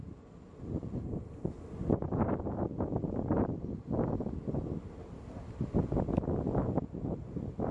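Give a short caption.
Passenger coach wheels clattering over rail joints and points, heard through the open window of a moving express train, with a busy, uneven clickety-clack.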